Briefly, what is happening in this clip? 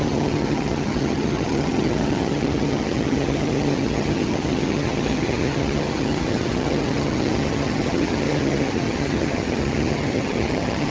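Steady rushing noise of ocean surf breaking along a sandy beach, with wind rumbling on the microphone.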